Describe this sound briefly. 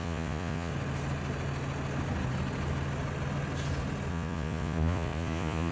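Automated side-loader garbage truck running as it works its way along the street, with repeated short air-brake hisses and clunks.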